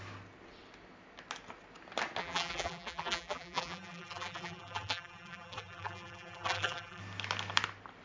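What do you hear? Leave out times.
Clear resealable plastic bag crinkling and its zip seal clicking as it is pressed shut by hand: an irregular run of small crackles and clicks.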